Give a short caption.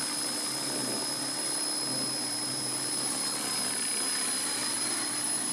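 Electric Thunder Tiger Mini Titan RC helicopter's motor and rotor whining in flight, with steady high-pitched tones.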